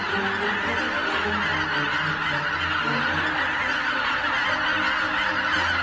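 A huge flock of wild geese calling together: a dense, steady din of many overlapping honks with no pauses.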